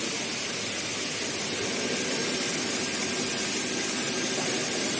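Steady mechanical running noise with a fast, even flutter underneath, from a computerized heating-wire sewing machine at work.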